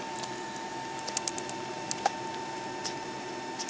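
Light clicks and taps as a MacBook Pro logic board is handled and lifted out of its aluminium housing, over a faint steady whine.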